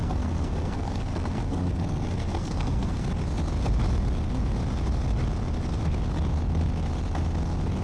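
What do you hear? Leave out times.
BMW R1250 RS's boxer-twin engine running under way, with wind and road noise.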